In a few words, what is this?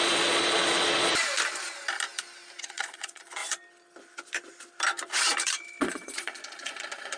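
table saw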